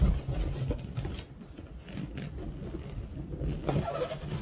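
Inflated latex balloons rubbing and squeaking against each other as they are twisted and tied together, in soft, irregular squeaks with a short pitched squeak near the end.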